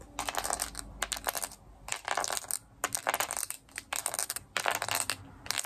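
Fingernails tapping and scratching on the plastic decorated back of a hairbrush close to the microphone, in irregular bursts of quick clattering clicks.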